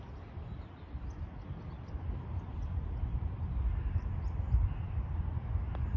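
Wind rumbling on the microphone outdoors, growing louder in the second half, with faint, scattered high bird chirps and a single faint click about five and a half seconds in.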